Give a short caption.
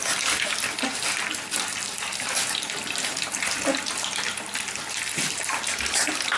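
A litter of three-week-old puppies lapping and slurping soft food from a shared shallow dish: a busy, wet smacking and clicking from many small mouths at once, their first solid food.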